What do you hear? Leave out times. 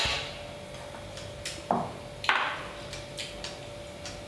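Chopsticks and a metal ladle clinking and tapping against a steel pot and a ceramic bowl while soup is served and eaten, many separate sharp clicks, over a steady fan hum.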